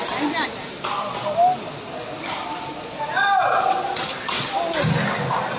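Sepak takraw ball being kicked back and forth in a rally, several sharp thuds echoing in a large hall, with short shouts from players and crowd between the kicks.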